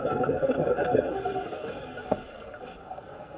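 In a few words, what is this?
scuba bubbles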